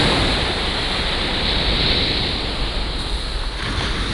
午沙港, Beigan Township - Sound of the waves
Small port, Sound of the waves, At the beach